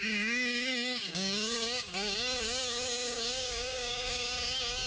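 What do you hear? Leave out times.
Large-scale RC car's 35cc two-stroke engine revving hard.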